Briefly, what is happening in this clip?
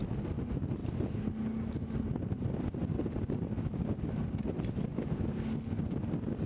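Phoenix bass boat running at speed through rough chop: heavy wind buffeting on the microphone over the steady drone of its 250-horsepower outboard, with the hull knocking and spraying through the waves.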